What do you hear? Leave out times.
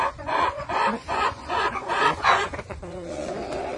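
Flock of Cochin chickens clucking.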